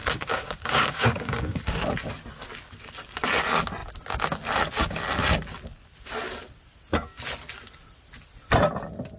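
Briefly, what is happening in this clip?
Head of garlic being broken apart by hand on a wooden board.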